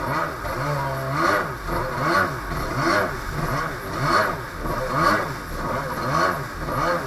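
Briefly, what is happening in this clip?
Two-stroke jet ski engine running under way.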